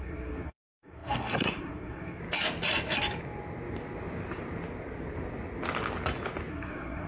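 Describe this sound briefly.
Sharp metallic clinks and knocks of small engine parts being handled during a Honda Grom engine teardown.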